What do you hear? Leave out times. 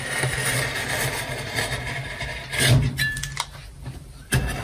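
Metal spatula scraping across the frozen steel plate of a rolled-ice-cream machine, rolling up a sheet of strawberry marshmallow ice cream.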